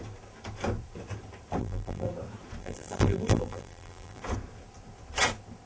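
Irregular wooden knocks and bumps from an old short wooden box bed built into the panelling as someone climbs out of it: the bed boards and panels knock under hands and feet. The loudest knocks come about halfway through and again near the end.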